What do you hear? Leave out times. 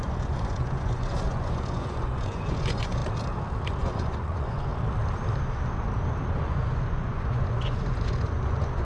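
Wind on the microphone during a bicycle ride: a steady low rumble, with scattered small clicks and rattles.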